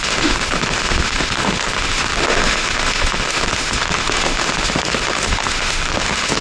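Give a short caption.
Steady rain falling on rocks and bare ground.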